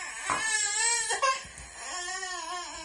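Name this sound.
child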